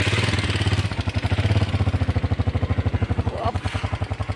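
Small motorcycle engine idling just after being started: a steady, rapid putter.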